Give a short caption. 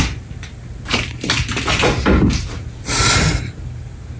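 Soft, scattered thumps, taps and scuffs from a cat playing with a toy mouse.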